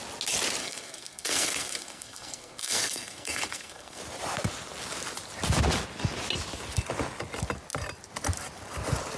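Chopping into a small tree with a blade: sharp chops about a second apart, giving way to lighter knocks and clicks in the last few seconds.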